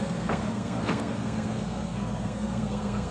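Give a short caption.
Caterpillar hydraulic excavator's diesel engine running steadily as it digs and loads soil into a dump truck, with a few sharp knocks.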